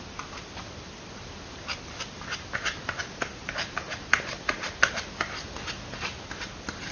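Scissors snipping through the fabric of a plush stress toy: a faint run of short cutting clicks, few at first and coming quickly from about two seconds in.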